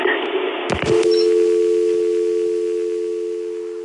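A few sharp clicks of a telephone line about a second in, then a steady two-tone telephone dial tone that slowly fades.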